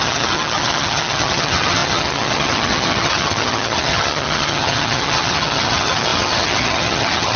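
Steady rushing water of a large wave pool: waves breaking and waterfalls pouring in one even wash of noise.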